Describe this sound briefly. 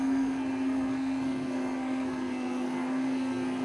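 Electric mixer whisking thick double cream as it churns into butter, running with a steady hum that strains under the thickened cream.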